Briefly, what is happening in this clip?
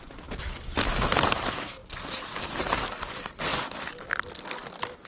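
Black nylon drawstring bag rustling and crinkling in irregular bursts as it is handled and opened.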